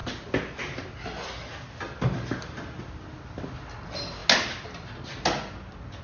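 A few separate sharp clicks and knocks of things handled in a workshop, the loudest about four and a half seconds in and another about a second later.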